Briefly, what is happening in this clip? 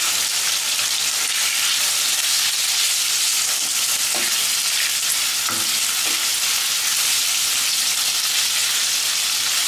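Beef liver pieces sizzling steadily as they fry in a pan, stirred with a wooden spatula that now and then knocks or scrapes against the pan.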